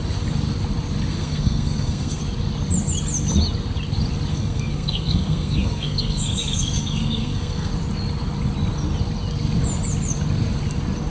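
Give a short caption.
A boat engine running steadily at low speed, a constant low hum.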